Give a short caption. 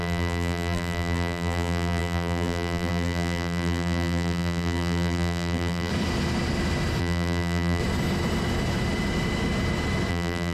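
Cabin of a UH-60 Black Hawk helicopter with the door open, its twin T700 turboshaft engines and rotor running steadily as it taxis: a constant high turbine whine over a dense, heavy rumble.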